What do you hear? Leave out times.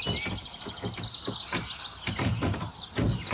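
Small birds chirping and twittering in the background, crossed by scattered footsteps and knocks on dry straw mulch and a wooden coop door.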